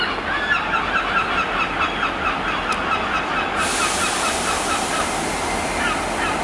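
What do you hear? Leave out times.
Class 47 diesel locomotive drawing a train of Mark 1 coaches slowly into a station platform over a steady low rumble.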